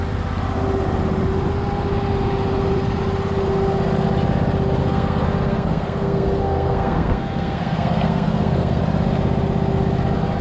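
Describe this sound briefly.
An engine runs steadily with a constant hum.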